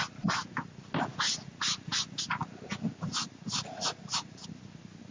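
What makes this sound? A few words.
rubbing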